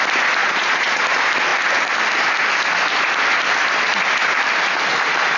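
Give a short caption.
Audience applauding, a dense, steady clapping that holds at one level without letting up.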